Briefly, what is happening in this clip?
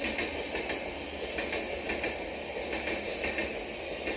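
An Indian express train running through at speed.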